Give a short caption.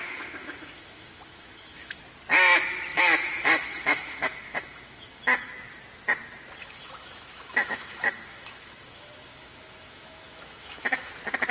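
Mallard duck call blown in series of loud quacks that trail off in volume.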